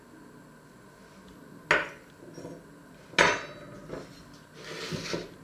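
Two sharp clinks of a metal serving spoon against a china plate, the second the louder, followed by softer knocks and a short scraping sound of utensils on the plate and wooden board.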